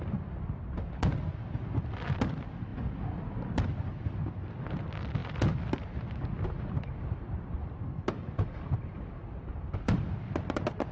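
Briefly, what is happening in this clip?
Fireworks display.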